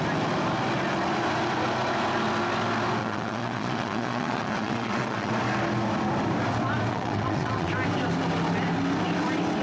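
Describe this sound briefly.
A pack of street stock race cars racing on a dirt oval, their V8 engines loud and continuous, the engine pitch rising and falling as the cars lap the track.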